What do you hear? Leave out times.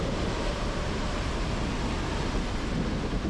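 Wind buffeting the microphone, a steady low rumble over the wash of surf breaking on the beach.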